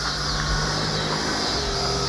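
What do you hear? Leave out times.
Steady high-pitched chorus of insects.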